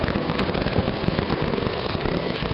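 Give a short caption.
Fireworks bursting in rapid succession: a loud, dense, unbroken crackling and popping of many small reports.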